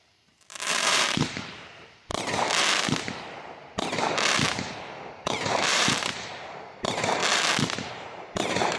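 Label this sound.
firework cake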